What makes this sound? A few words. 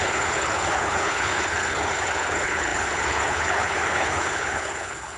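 road traffic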